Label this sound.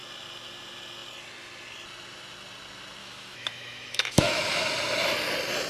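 gas torch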